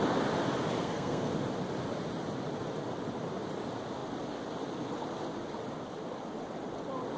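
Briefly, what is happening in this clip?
Ocean surf breaking and washing up the beach.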